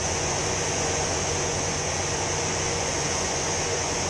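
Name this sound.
aircraft engine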